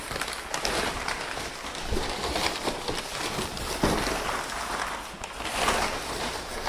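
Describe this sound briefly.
Crumpled kraft packing paper crackling and rustling as it is pulled out of a cardboard shipping box and pushed around inside it.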